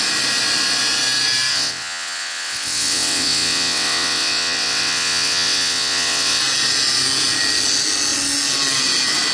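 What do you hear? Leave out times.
Small angle grinder with a thin cutting disc cutting steel plate: a steady motor whine and the hiss of the disc biting into the metal. It eases off briefly a few times as the cut is guided around the curve.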